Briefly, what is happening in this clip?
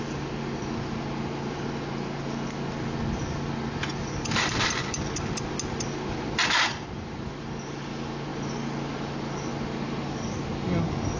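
A claw hammer tapping a small fire-assay button to knock the slag off it.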